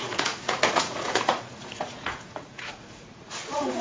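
Tissue paper and plastic gift wrapping rustling and crinkling in many short, irregular crackles as presents are unwrapped; a child's voice starts near the end.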